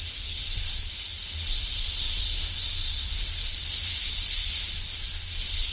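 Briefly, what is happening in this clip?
Wind buffeting the microphone of a mountain bike descending a dirt trail, a steady heavy rumble, with the hissing rush of the tyres rolling over dirt and gravel.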